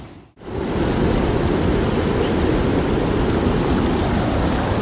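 Shallow river water pouring over a small weir and rushing past close by: a loud, steady rush that cuts in suddenly about half a second in.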